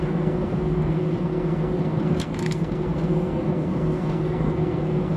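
Airbus A320 cabin noise heard from a window seat: the jet engines and airflow make a steady, even hum with two constant tones. A few brief clicks or rattles come about two and a half seconds in.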